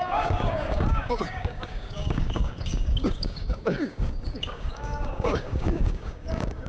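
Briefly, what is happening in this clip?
A basketball dribbled and bouncing on a hardwood gym floor during play, with voices echoing in the large hall.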